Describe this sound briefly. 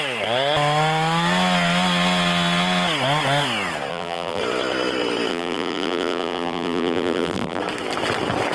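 Gas chainsaw at full throttle cutting into a leaning tree, its revs dipping and recovering several times under load.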